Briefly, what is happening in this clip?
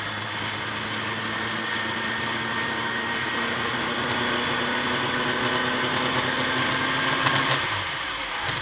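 Motorcycle engine running under way.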